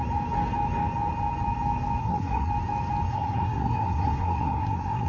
Sound effects > Other mechanisms, engines, machines
Alarm for bridge opening
Alarm sounding as lock in floating harbour opens.
siren, bridge, field-recording, Alarm